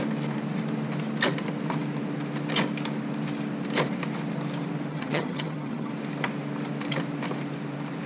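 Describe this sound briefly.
Scattered clicks and small metallic scrapes of a key working a door lock, over a steady low hum.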